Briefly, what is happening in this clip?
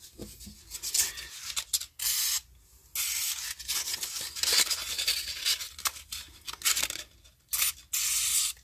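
WD-40 aerosol can spraying through its straw onto a strip of emery cloth in several short hissing bursts, with rustling of the cloth being handled in between.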